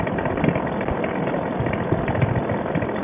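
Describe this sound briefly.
Fresh Breeze Monster two-stroke paramotor engine and propeller running steadily in flight. It grows louder.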